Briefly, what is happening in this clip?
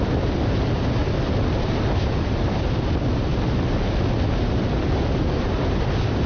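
Steady road and wind noise from a 2018 Nissan Armada driving along: an even low rumble with a hiss of rushing air over it, unchanging throughout.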